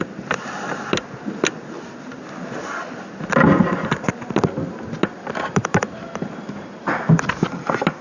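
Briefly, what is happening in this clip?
Scattered sharp clicks and taps with a few short rustling, scraping bursts.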